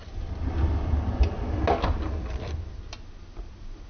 Sound effects > Objects / House appliances
Rolling Drawer 04
open, dresser, drawer